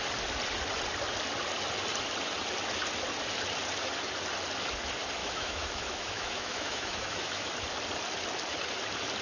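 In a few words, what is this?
stream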